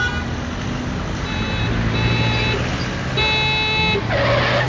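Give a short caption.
Road traffic soundscape.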